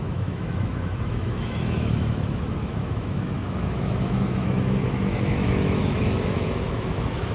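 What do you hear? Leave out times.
City street traffic: cars and motorbikes passing on a multi-lane road, the rumble rising and falling as each goes by, with indistinct voices of passers-by.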